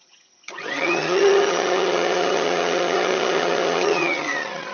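Vacuum cleaner switched on about half a second in, its motor whine rising quickly to full speed. It runs steadily for about three seconds, then is switched off and winds down with a falling whine.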